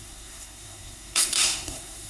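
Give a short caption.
A metal spoon and kitchen containers clicking and tapping as salt is spooned into a ceramic bowl. The sharp clicks come singly and in small clusters, with quiet between them.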